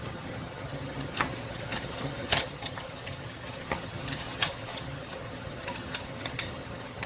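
Chopped onion and green chilli sizzling as they fry in a small pan, stirred with a slotted metal spoon that clicks and scrapes against the pan every second or so.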